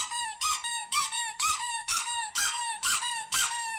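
Rubber dog squeaky toy squeezed over and over, squeaking about twice a second, each squeak a quick rise and fall in pitch, stopping just before the end.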